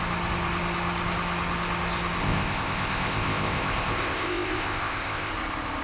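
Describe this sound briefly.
Truck-mounted crane's diesel engine running steadily while holding a load.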